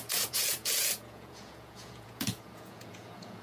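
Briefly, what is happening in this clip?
Small hard parts or tools being handled: scattered sharp clicks and taps.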